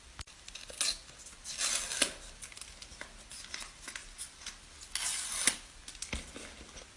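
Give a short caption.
Paper tear-strip seals being ripped off an iPhone 14 Pro Max's cardboard retail box, in several short scratchy tears.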